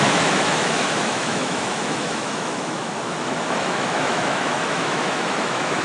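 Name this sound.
ocean waves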